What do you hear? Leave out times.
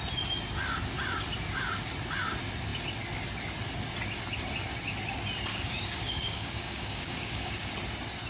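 Outdoor ambience with several birds calling.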